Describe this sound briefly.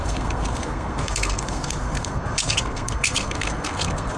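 Irregular metallic clinks and rattles of rope-access climbing hardware being handled at the roof edge, over a steady low rumble of wind on the microphone.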